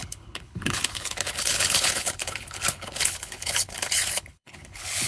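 Paper packets of instant oatmeal being torn open and crinkled, a dense rustling crackle that drops out briefly about four and a half seconds in.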